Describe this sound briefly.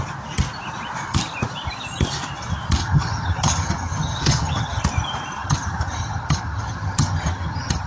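Football being juggled in keepy-ups.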